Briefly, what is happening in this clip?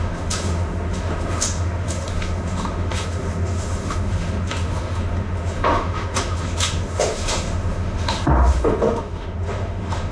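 Eating sounds: chewing and lip smacks, with fingers picking food off a plate, as scattered small clicks over a steady low hum.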